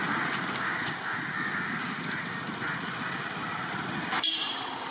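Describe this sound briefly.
Road traffic ambience: vehicles such as a truck and a scooter passing on a road give a steady rush of engine and tyre noise.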